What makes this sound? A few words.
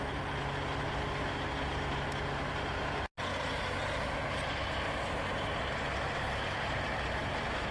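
truck engine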